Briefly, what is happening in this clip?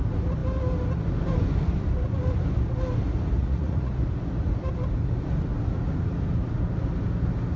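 Wind howling at the upper left corner of a 2016 Toyota Tacoma's driver-side door at highway speed. It is a wavering whistle over the steady rumble of road and wind noise in the cab.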